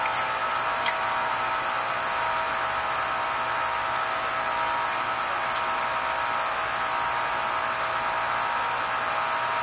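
Steady hum over a constant hiss, with a couple of faint clicks about half a second in.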